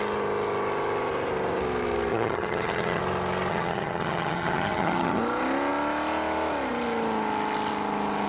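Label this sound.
vehicle engine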